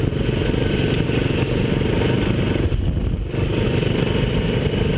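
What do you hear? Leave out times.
Enduro motorcycle engine running hard under way, heard from the bike itself, mixed with wind rush over the microphone.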